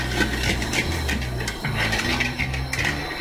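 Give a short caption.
Metal ladle clinking and scraping against a metal frying pan as spaghetti is stirred and tossed in a cream sauce.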